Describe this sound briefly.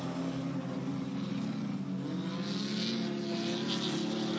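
Several racing car engines running hard at once on an ice track, their pitches rising and falling as cars pass.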